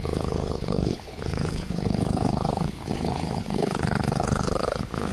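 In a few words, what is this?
cat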